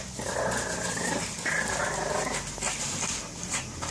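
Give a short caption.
French bulldog and her puppies play-growling in short, irregular bursts as they tussle.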